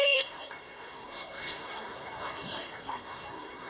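A crowd of children chattering and calling, many voices overlapping. A short, loud, high-pitched shout comes right at the start and is the loudest sound.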